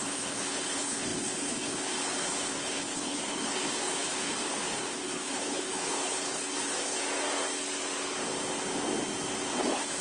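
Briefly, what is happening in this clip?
Pressure washer running.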